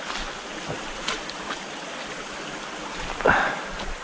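Small spring-fed creek running over rocks, with a few footsteps as someone steps across it and a louder step or scuff about three and a half seconds in.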